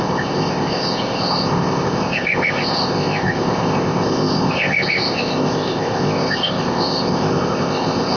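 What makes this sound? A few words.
lion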